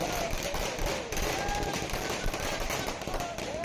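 A string of firecrackers bursting in rapid, irregular pops, with a crowd of people shouting over them.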